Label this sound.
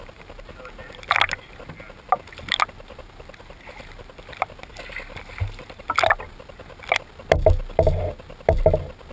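outboard motor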